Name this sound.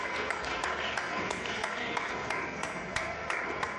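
table tennis ball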